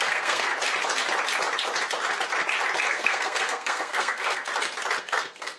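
Audience applauding: many people's hand-clapping, steady and loud, dying away near the end.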